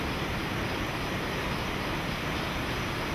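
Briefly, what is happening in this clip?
Vintage sawmill machinery running steadily: engine, belts and saw turning in a continuous mechanical din with a low hum underneath, with no sharp knocks or changes.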